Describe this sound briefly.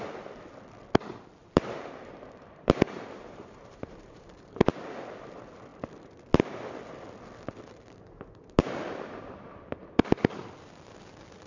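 Nico Golden Eye firework battery firing shot after shot.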